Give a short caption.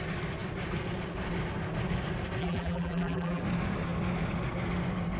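Steam locomotive of the Achensee rack railway working across a level crossing with its carriages.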